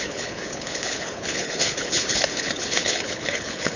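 Aluminium foil crinkling and rustling as hands open up a foil cooking packet, with a couple of sharper crackles in the second half.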